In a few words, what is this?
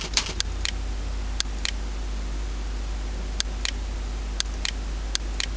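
computer mouse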